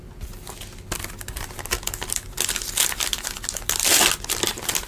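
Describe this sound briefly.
A trading-card box topper's silver foil wrapper being crinkled and torn open by hand.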